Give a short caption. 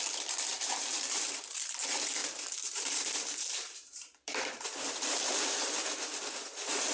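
Plastic cereal bag crinkling and rustling as it is handled and pulled open.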